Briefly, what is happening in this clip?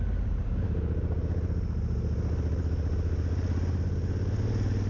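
Honda Africa Twin motorcycle engine running steadily under way, its note rising and falling a little with the throttle, along with the noise of riding a gravel road.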